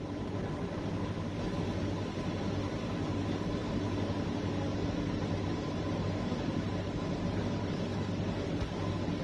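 Steady machine drone with a low hum and a few faint steady whines above it, unchanging throughout.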